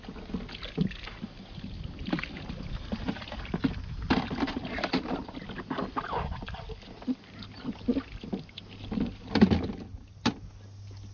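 Shallow river water sloshing and splashing, with irregular knocks and clunks as fishing gear (a landing net and a fish-carrier boat) is handled in the water.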